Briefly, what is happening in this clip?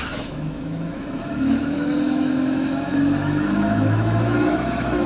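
Alexander Dennis Enviro200 single-deck bus running, heard from inside the saloon.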